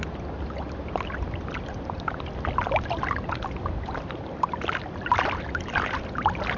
Miranda do Douro, Portugal Mapa Sonoro do Rio Douro. Douro River Sound Map